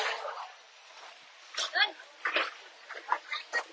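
Background voices of people at a busy fish market: short calls and chatter, with a brief burst of noise at the start.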